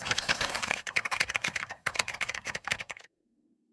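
Rapid clicking of keyboard typing, in three runs of about a second each, stopping a little over three seconds in.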